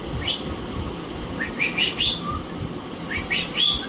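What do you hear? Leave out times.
Alexandrine parakeets squabbling with short, sharp squawks and chirps at irregular intervals.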